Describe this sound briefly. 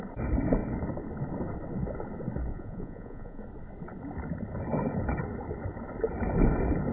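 Muffled low rush of moving river water with wind on the microphone, with a few brief louder swells.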